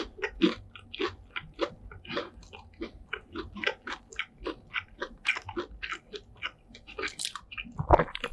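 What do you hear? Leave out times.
Crunchy eating of crispy KFC fried chicken: a few loud crunching bites.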